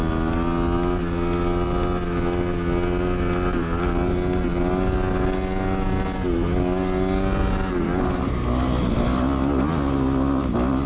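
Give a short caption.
Dirt bike engine heard from the rider's helmet while riding, its pitch climbing and dropping back again and again as the throttle opens and closes.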